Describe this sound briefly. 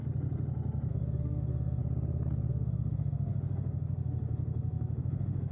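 Yamaha MT-07's 689 cc parallel-twin engine running steadily while riding slowly in traffic.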